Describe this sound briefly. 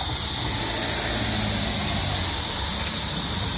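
Chorus of black cicadas (Cryptotympana atrata) in a continuous, steady high buzz, over a low rumble of road traffic.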